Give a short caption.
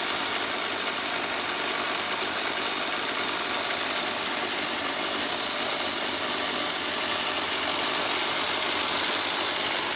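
Bosch electric drill running steadily, driving a milling attachment's small cutter through a brass workpiece to mill a slot.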